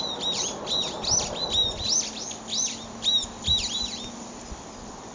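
Brown-eared bulbul singing: a fast run of short notes that rise and fall in pitch, about five a second, a bit noisy, stopping about three-quarters of the way through.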